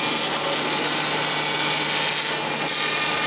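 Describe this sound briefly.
A 5-axis CNC router's spindle running steadily with a pitched hum while its long end mill cuts into polystyrene foam, a continuous rasping of the cut under the hum.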